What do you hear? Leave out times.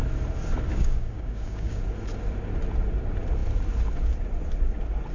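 Jeep Wrangler driving on an off-road trail.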